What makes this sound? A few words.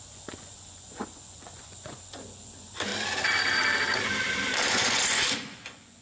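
impact wrench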